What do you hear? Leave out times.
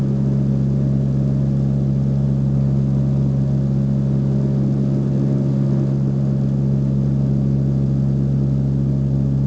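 A steady low drone of a few fixed tones over a low rumble, unchanging throughout.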